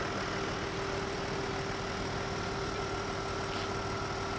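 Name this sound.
car engine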